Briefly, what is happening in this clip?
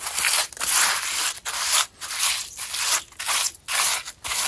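A gloved hand pressing and smearing wet clay onto an earthen wall: a run of uneven scraping and rubbing strokes.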